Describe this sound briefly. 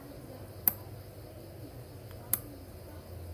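Four sharp metallic clicks, unevenly spaced, the first the loudest, as a metal pick works against the aluminium spool of a spinning fishing reel while the drag clicker is being fitted.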